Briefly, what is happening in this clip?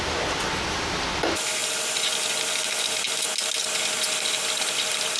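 M10 x 1.5 hand tap being turned into a steel hole to cut threads, giving irregular sharp metallic clicks and ticks.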